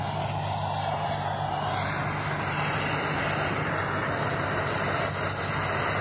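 Handheld propane torch burning with a steady hiss as its flame singes the fur off a squirrel.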